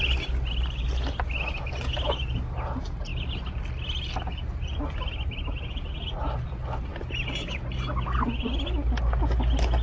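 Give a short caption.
A brood of ducklings peeping continuously in short, repeated high calls as they feed on water spinach (kangkong), with scattered sharp clicks throughout.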